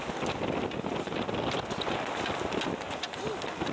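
Wind buffeting the camera microphone: a steady rush with many short crackles, over choppy water.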